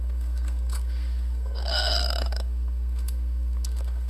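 Steady low hum with a few faint mouse clicks. About two seconds in, a short throaty vocal sound from a person, just under a second long.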